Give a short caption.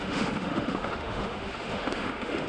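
Mountain bike ridden fast over a snowy, rough forest trail: the continuous rumble and rattle of tyres and frame over the bumps, with wind on the microphone and a few sharper knocks from hard hits.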